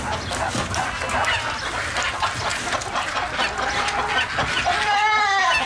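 Chickens clucking in short scattered calls. About four and a half seconds in comes one louder, drawn-out call that rises and then falls in pitch.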